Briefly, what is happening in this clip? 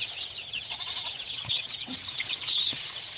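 A flock of young chicks peeping all together, a dense chorus of short high chirps.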